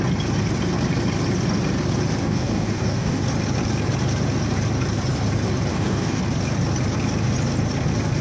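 Combine harvester running steadily, its engine and belt-driven pulleys turning at an even speed.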